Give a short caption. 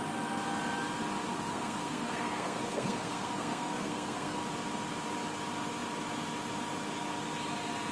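A steady mechanical hum with a constant high whine running through it, and a couple of faint clicks.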